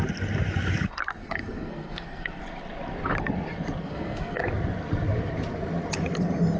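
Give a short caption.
Underwater pool ambience as picked up by a camera below the surface.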